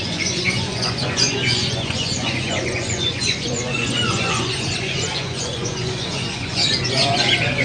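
Many caged birds chirping and squeaking at once, a dense chatter of short high calls that thickens near the end.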